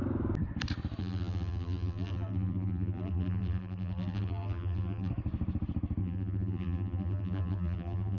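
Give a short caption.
Suzuki DR-Z dirt bike's single-cylinder four-stroke engine heard from on board while riding a rough track.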